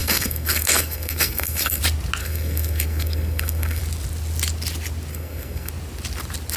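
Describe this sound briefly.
Glittery yellow glossy slime being stretched and squeezed by hand, giving sticky crackling pops.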